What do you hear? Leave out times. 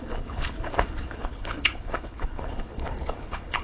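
Close-miked ASMR eating sounds of two people eating rice and spicy mutton curry by hand: chewing with a dense run of sharp clicks and mouth smacks.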